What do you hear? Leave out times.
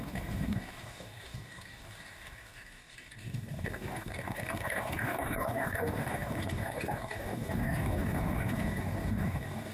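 A scuba diver's regulator breathing, heard underwater.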